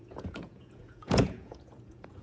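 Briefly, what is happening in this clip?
Water sloshing and dripping in an upturned plastic jug as it is fitted onto an espresso machine's water tank, with plastic knocks and handling.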